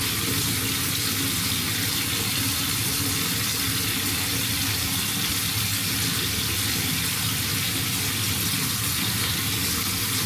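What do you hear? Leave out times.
Water running steadily from a tap into a sink.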